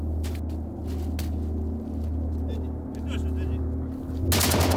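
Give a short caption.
Film action-scene sound mix.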